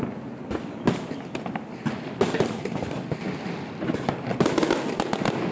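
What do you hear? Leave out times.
Fireworks going off in quick succession.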